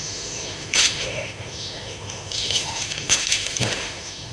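Flat bean pods being picked off a leafy vine: faint rustling of leaves with two sharp snaps, one about a second in and a louder one a little after three seconds.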